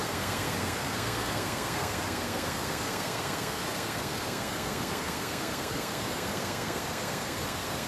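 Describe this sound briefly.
River rapids: whitewater rushing steadily over rock ledges and through a chute, a constant loud rush with no let-up.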